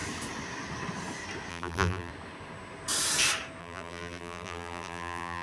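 City bus pulling up at a stop with its engine running: a clunk about one and a half seconds in, then a short, loud burst of compressed-air hiss from the bus's pneumatics as it halts, after which the engine runs on steadily.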